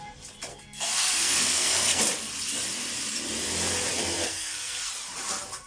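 Handheld electric power tool running, starting about half a second in and running for about five seconds, loudest at the start.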